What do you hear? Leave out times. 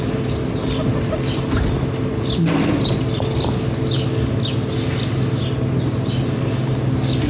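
Many small birds chirping busily and continuously over a steady low hum.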